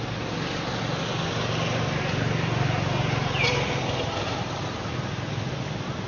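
Motorbike engine running, growing louder toward the middle and then easing off, with one short high squeak near the middle.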